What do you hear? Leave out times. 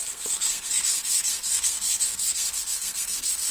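240-grit sandpaper on a hand sanding block rubbing along a high-speed-steel knife blade in quick, even back-and-forth strokes.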